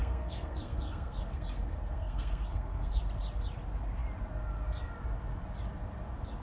Tempelhofer Feld, Berlin, Deutschland - a flock of starlings
a flock of starlings browsing around me searching for food in the grass, suddenly rushing up to the next location (Sony PCM D50, Primo EM172)